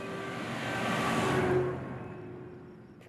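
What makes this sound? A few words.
car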